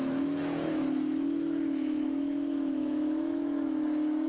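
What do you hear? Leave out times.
Twin-turbo V16 engine of a drag-racing Mack truck held at steady high revs through a tyre-smoking burnout.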